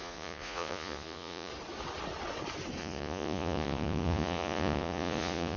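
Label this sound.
wind and snow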